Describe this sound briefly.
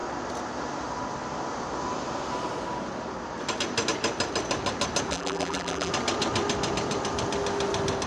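Excavator engine and hydraulics running steadily with a faint whine.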